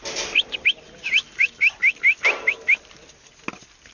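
A bird chirping in a quick run of about ten short, high calls, roughly four a second. Two brief rustling bursts come near the start and in the middle, and a single click comes near the end.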